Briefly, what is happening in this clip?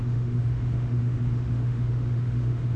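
Steady low machine hum over an even hiss, unchanging throughout, with no distinct knocks or pours.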